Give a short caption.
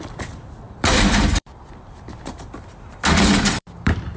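A basketball slamming and thudding during driveway one-on-one play at a pole-mounted hoop.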